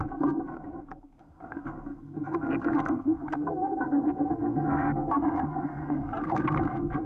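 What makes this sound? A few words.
speargun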